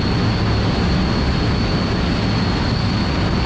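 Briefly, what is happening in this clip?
Wind machine of electric ducted fans blowing at full power: a loud steady rush of air with a high whine, over the rapid flapping and rattling of a nylon jacket in the blast.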